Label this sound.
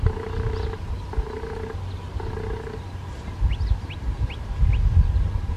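cat purr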